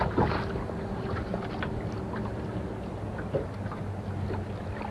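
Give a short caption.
Low steady hum of a bow-mounted electric trolling motor.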